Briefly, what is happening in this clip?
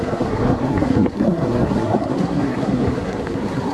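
Diesel engine of a KiHa 10 railbus idling steadily while the railcar stands at the platform.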